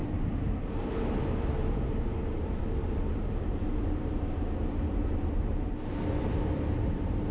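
Cotton stripper running steadily as it harvests, heard from inside the cab: a continuous engine and machinery drone with a steady hum.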